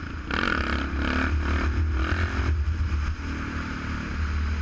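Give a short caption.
Kawasaki KLR650 single-cylinder four-stroke engine running under way, with wind noise on the helmet-mounted microphone.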